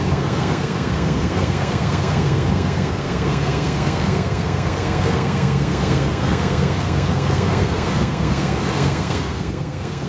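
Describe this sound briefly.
Steady drone of a boat's engine, with the rush of river water and wind buffeting the microphone over it.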